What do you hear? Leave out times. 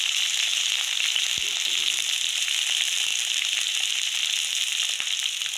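Chopped taro stolons dropped into hot mustard oil in a kadai.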